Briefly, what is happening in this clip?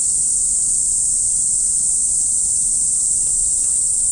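Steady, high-pitched chorus of insects shrilling without a break, over a low rumble.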